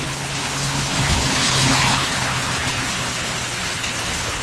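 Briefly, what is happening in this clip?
Steady heavy rain pattering on a grass lawn and a tiled veranda roof.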